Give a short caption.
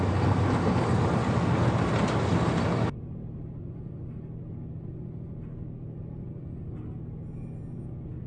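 Fendt 942 Vario tractor and Krone BIG Pack 1290 square baler working a hay swath, running loudly.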